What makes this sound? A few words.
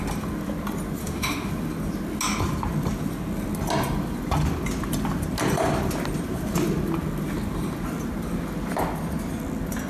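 animal cage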